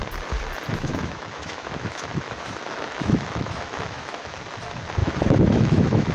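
Heavy rain pattering on an umbrella held overhead, a dense, steady patter of drops, with a louder low rumble about five and a half seconds in.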